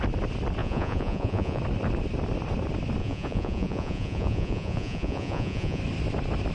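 Wind buffeting the microphone aboard an outrigger boat: a loud, steady rumble with many short crackles.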